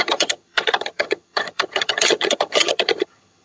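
Rapid typing on a computer keyboard, a fast patter of keystrokes in three runs with short pauses between them, stopping about half a second before the end.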